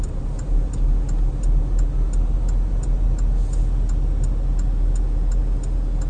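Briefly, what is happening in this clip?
Inside a stopped car's cabin: a steady low engine and fan hum, with a fast, even ticking throughout and a few brief knocks.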